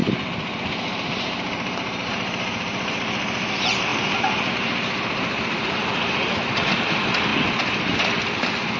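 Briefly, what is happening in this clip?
Engine of a concrete mixer with bucket hoist running steadily during a roof slab pour.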